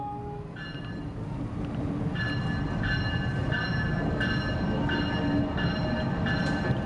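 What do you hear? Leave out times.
An Indonesian locomotive's horn blast.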